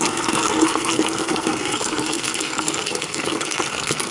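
Water trickling and splashing as it is poured from one plastic bucket into another, draining the rinse water off a load of wet cloth diapers.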